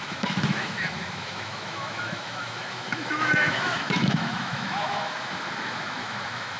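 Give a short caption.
A goalkeeper kicks and volleys a football hard, one ball after another, each strike a sharp thump.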